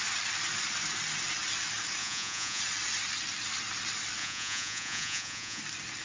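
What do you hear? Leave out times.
Milk-and-sugar mixture sizzling as it is poured onto bread crumbs fried in ghee in a hot pan, while a silicone spatula stirs the crumbs. The sizzle fades slowly as the flame is on low.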